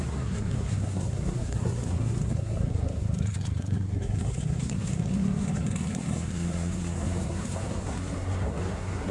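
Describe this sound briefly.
Motorbike engine running while riding, with wind and road noise on the microphone.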